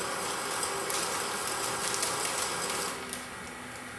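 Weighing-type powder filler's feeder running as it dispenses a dose of sugar: a steady mechanical whirr with sugar pouring through the chute, stopping about three seconds in and leaving a faint hum.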